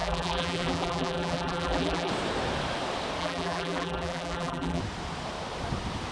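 Ocean surf surging and breaking over the rock shelf at the foot of the cliff, a steady wash of white water, with wind buffeting the microphone.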